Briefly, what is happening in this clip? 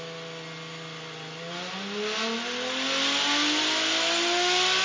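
Turbocharged 2JZ inline-six of a Toyota FRS drift car revving under load on a hub dyno. A few quick blips come first.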